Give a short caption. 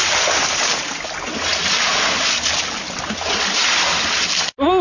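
Water splashing and sloshing in a shallow stream, in uneven surges.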